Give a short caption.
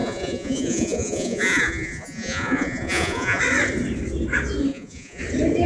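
Domestic pigeons cooing in a low, continuous murmur.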